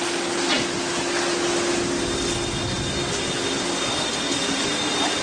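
Vaporetto water bus under way: its engine runs with a steady low drone over a constant rushing noise.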